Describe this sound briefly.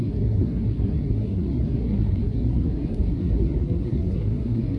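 Airliner cabin noise in flight: a steady, loud low rumble of engines and rushing air heard from inside the plane.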